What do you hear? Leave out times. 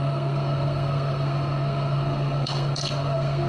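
A metal utensil clinks and scrapes against a stainless steel frying pan as spaghetti is tossed in an egg mixture.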